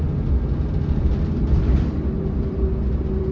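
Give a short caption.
Inside a 2008 MAN 16.240 Designline bus under way: steady low rumble of the diesel engine and road, with a whine that rises in pitch, holds.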